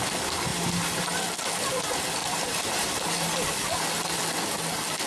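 Bicycle tyres rolling over a wet trail surface: a steady crackly hiss with scattered small clicks of grit.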